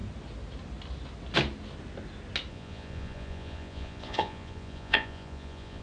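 Kitchen utensils knocking on a worktop while dough is rolled and floured: four short, sharp taps, about a second apart, with the loudest near the end.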